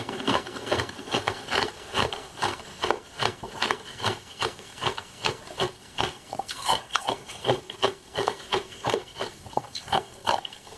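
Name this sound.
chewing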